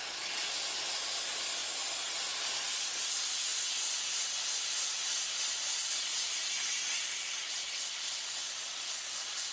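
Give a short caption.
Dry ice blasting gun firing a compressed-air stream of dry ice against a car's underside: a loud, steady hiss that cuts in suddenly as the trigger is pulled.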